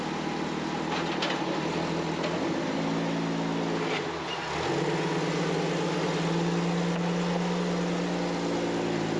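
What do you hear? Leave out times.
Tube-chassis rock buggy's engine revving under load as it crawls up a near-vertical sandstone ledge.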